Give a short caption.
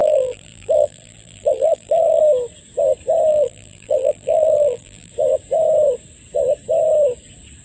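Spotted doves cooing over and over: low, soft coos in short runs of a few notes, with brief pauses between the phrases.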